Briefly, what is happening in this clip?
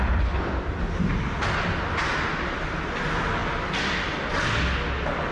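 Ice hockey rink sound during play: a string of short scraping swishes, typical of skate blades on ice, and a few dull thumps, over a steady rink din.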